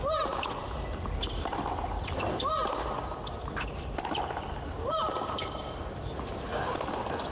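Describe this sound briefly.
Tennis court sound from a broadcast: repeated sharp pops of racket strikes on the ball.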